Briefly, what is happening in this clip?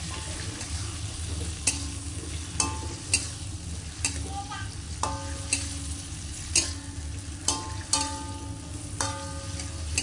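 Squid, garlic and shallots sizzling in oil in a metal wok while a metal spatula stirs them, scraping and clacking against the pan, with a steady low hum underneath.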